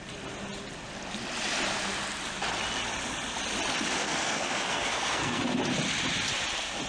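Small waves washing onto a pebble beach, with wind rumbling on the microphone. The wash swells louder through the middle and eases off near the end.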